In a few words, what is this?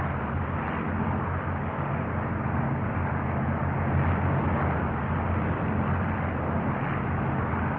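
airplane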